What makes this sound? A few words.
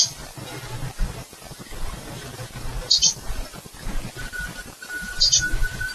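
computer mouse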